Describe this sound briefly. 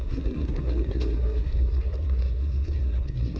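Steady wind rush and low rumble on a handlebar-mounted camera's microphone while a road bicycle rolls along rough asphalt, with tyre and road noise underneath and a few faint clicks.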